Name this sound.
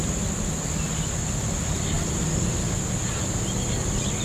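golf club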